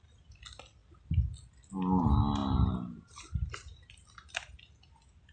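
Water buffalo grazing: scattered crisp clicks of teeth cropping and chewing dry grass, with a couple of low thumps. About one and a half seconds in, one buffalo gives a single steady bawl lasting about a second.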